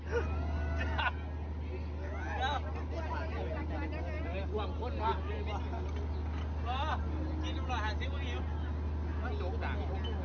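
Large diesel generator running with a steady low hum under the chatter of a crowd, with a short loud burst of voice right at the start.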